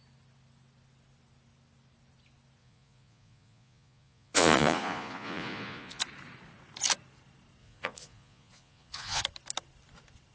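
A single shot from a Howa 1500 bolt-action rifle in 6.5 Creedmoor about four seconds in, its report trailing off in a long echo over a couple of seconds. It is followed by a series of sharp metallic clicks as the bolt is worked to eject the spent case and chamber the next round.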